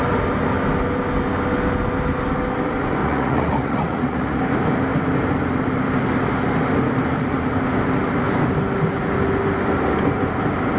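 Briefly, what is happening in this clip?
Running sound inside the motor car of a JR 201 series electric train: steady rumble of the wheels on the rails, with the thyristor chopper control's steady tones running through it.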